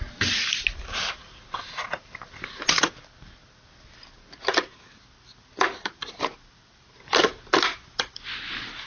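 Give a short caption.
Hands handling a Blackmagic Pocket Cinema Camera 4K body: scattered sharp clicks and short rustles as the battery door on its grip is opened to pull the battery from the frozen camera.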